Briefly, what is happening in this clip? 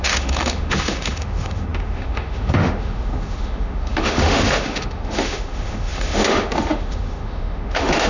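Kitchen clatter: cupboard doors opening and shutting and crockery knocking at the sink, a string of small clicks and knocks with four or five louder thuds.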